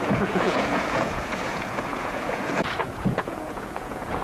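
Wind buffeting the microphone over choppy water, with splashing from a sailing dinghy's hull, and a sharp thump about three seconds in.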